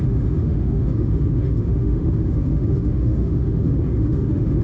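Cabin noise of an Airbus A321neo airliner in flight, heard from a window seat: a steady, deep noise that does not change.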